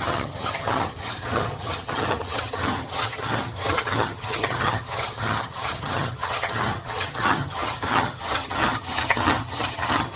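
Rhythmic scraping strokes of a kitchen tool working food at the counter, about three strokes a second, over a low steady hum.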